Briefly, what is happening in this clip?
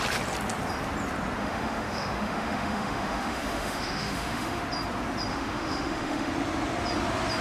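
Outdoor ambience by a river.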